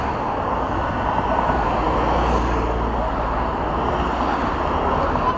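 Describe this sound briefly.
Race convoy cars passing one after another along the road, under spectators' chatter and a steady low wind rumble on the microphone.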